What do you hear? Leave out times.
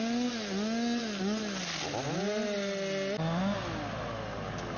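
Two-stroke chainsaw cutting through burnt pine trunks, its engine revving up and down again and again as it bites into the wood.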